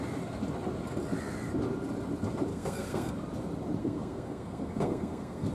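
Passenger train coaches rolling through station-yard points and crossings: a steady wheel-on-rail rumble with irregular clacks over joints and crossings, and one sharp clack about five seconds in.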